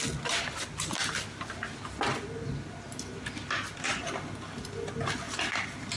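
Scattered light clicks and crinkles of a disposable aluminium foil tray being handled and set down on a table, about eight irregular taps, the sharpest about two seconds in.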